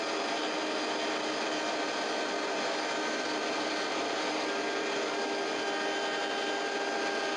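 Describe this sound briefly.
CNC milling machine's spindle running as a thin cutter mills a wooden bust turning on a rotary fourth axis, with a dust-extraction vacuum running alongside. Several steady tones sit over an even hiss, with no change throughout.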